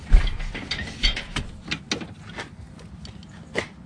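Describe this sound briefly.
Clicks, knocks and rattles of gear being handled through a pickup truck's open rear door.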